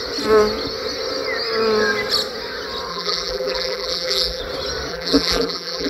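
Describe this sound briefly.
Honey bee swarm buzzing steadily.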